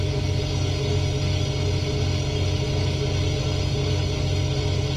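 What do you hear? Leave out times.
Fishing boat's engine and deck machinery running steadily: a low, evenly pulsing drone with a constant hum above it.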